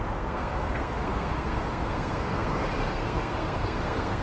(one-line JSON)
{"title": "Berlin: Vermessungspunkt Friedelstraße / Maybachufer - Klangvermessung Kreuzkölln ::: 03.11.2010 ::: 00:03", "date": "2010-11-03 00:07:00", "latitude": "52.49", "longitude": "13.43", "altitude": "39", "timezone": "Europe/Berlin"}